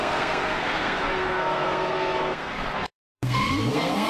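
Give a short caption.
Several high-powered cars accelerating hard at full throttle, engine pitch climbing and dropping back at each gear change.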